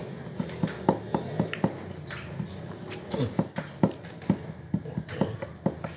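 Playing cards being handled and laid down on a wooden bench: a run of irregular sharp clicks and taps. A faint high chirp repeats about once a second.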